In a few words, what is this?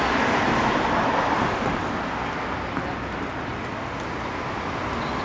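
vehicle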